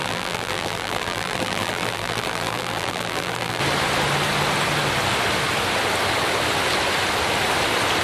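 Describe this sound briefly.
Shallow creek rushing steadily over rocks in a small riffle.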